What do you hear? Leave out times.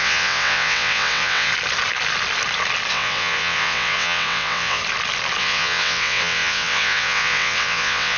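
Trout pieces frying in a small pan on a camp stove: a steady, even sizzle, with a few light clicks of metal tongs against the pan as the fish is turned.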